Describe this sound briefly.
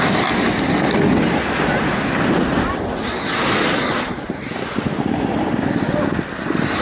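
Hiss and scrape of sliding over packed snow on a groomed slope, swelling and easing with the turns, with wind buffeting the microphone.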